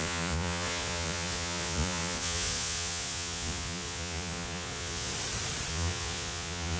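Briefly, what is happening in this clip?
Kilauea's lava fire hose pouring into the sea: a steady rushing hiss of steam and surf, with irregular low rumbles and small thuds from lava-steam blasts, and wind on the microphone.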